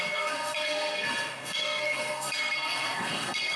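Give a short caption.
Narrow-gauge steam train, 1917 Baldwin 4-6-0 No. 12 with its coaches, rolling past with a steady run of clicks and clatter from the wheels.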